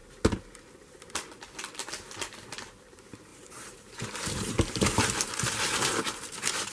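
Packaging and produce rustling and crinkling as they are handled inside a cardboard box, with a few light knocks. The rustling grows denser and louder about four seconds in.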